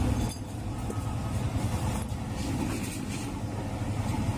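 Steady low rumble of motor vehicles running close by, with a few light clicks as the plastic sealing cap strip is pressed onto a new motorcycle battery.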